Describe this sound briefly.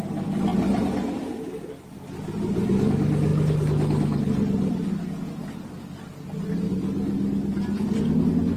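A pickup truck's engine revving in three loud surges as the truck accelerates away, each swell rising and falling.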